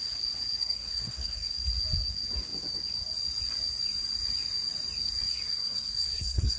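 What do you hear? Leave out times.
Cicadas droning steadily in the trees, one unbroken high-pitched note.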